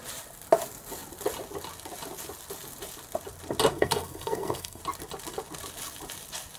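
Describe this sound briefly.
Food frying in a non-stick pan, with a wooden spatula stirring and scraping against the pan.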